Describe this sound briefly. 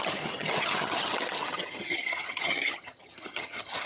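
Dry leaf litter rustling and crunching as mushrooms are cut and pulled out of the forest floor with a knife.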